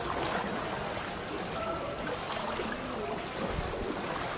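Floodwater in a street, a steady rush and slosh of moving water.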